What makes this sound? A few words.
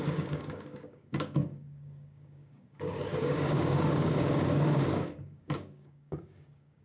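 sewing machine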